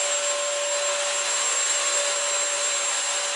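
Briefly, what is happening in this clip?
Bissell CrossWave wet-dry multi-surface vacuum running while being pushed back and forth mopping a tile floor: a steady, even motor whine of constant pitch over a rushing suction hiss.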